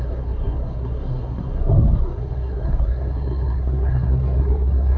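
Car driving at about 60–70 km/h, heard from inside the cabin: a steady low rumble of tyres on asphalt and engine. A brief thump comes about two seconds in.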